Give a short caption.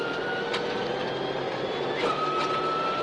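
Subaru Impreza rally car's engine, heard from inside the cabin, pulling hard under acceleration on a gravel stage.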